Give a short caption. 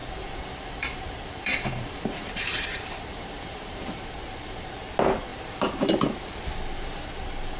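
Chicken broth being poured into glass canning jars in short splashes, with sharp clinks of glass and utensil.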